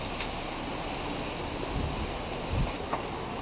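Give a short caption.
Strong storm wind blowing across the microphone.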